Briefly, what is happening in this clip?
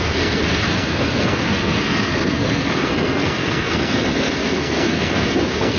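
Freight train of coke hopper cars rolling past close by, wheels clacking steadily over the rails.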